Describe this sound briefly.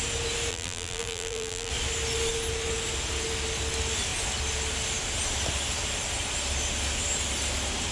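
Wind buffeting the microphone, a pulsing low rumble over a steady rushing hiss.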